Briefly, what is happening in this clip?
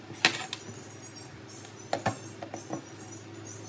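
A few sharp clicks and taps of small hard objects over a steady low hum.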